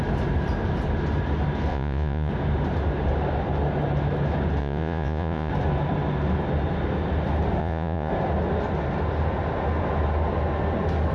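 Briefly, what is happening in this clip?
1965 ASEA M28 tram under way, heard from inside the car: a steady running rumble of wheels on rails with a faint steady whine above it.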